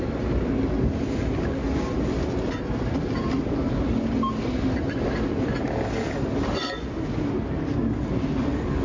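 Supermarket checkout-area ambience: a steady low hum and murmur of a large hall with indistinct voices. Two short beeps and a brief clatter about six and a half seconds in.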